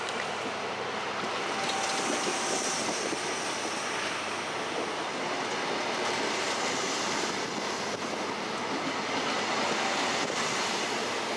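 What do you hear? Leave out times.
East Coast InterCity 125 (HST) rolling past and away: Mark 3 coach wheels clattering on the rails.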